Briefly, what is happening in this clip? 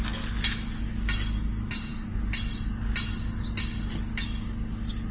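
Steady low hum of a backhoe's diesel engine running.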